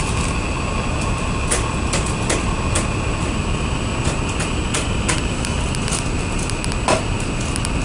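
Irregular small clicks and ticks, several in quick succession at times, the sharpest about six and a half seconds in, over a steady hiss with a faint high whine.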